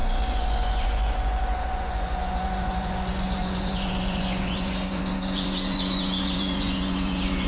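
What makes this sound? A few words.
ambience track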